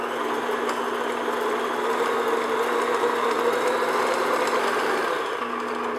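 Electric stand mixer running at medium-high speed, its flat paddle beater creaming butter and sugar in a glass bowl: a steady motor hum with a whirring churn. It stops shortly before the end.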